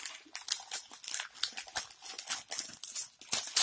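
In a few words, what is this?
newspaper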